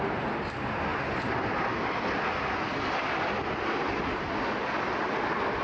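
Steady jet engine noise from a nine-plane formation of Canadian Forces Snowbirds CT-114 Tutor jets flying past, with no clear pitch and no change in level.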